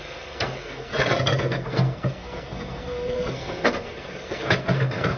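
Komatsu PC500LC excavator working under load: the diesel engine runs steadily with a faint whine over it, while the bucket digs into rocky earth with scrapes and several sharp knocks of stone against steel.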